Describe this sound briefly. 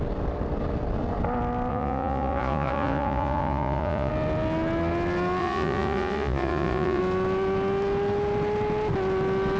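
Kawasaki Ninja H2's supercharged inline-four with an aftermarket Competition Werkes exhaust, accelerating hard under wind rush.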